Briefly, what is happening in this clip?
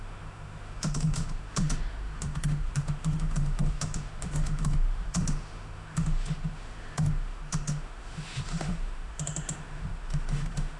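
Typing on a computer keyboard.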